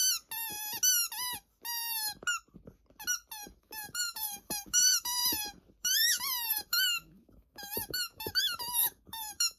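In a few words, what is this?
squeaky toy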